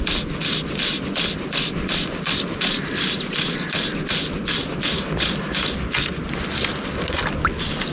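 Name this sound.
fly line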